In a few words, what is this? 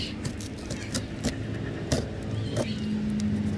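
vehicle engine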